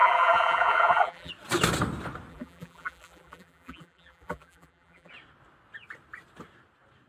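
Rooster finishing a long crow, which ends about a second in. A short loud flurry of wing-flapping follows, then a scatter of soft clucks and chirps that fade away.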